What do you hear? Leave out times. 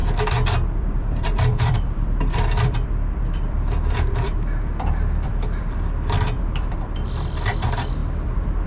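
Fin comb drawn upward through the bent metal fins of an RV air conditioner's condenser coil, a run of short raking scrapes at irregular intervals as the fins are straightened.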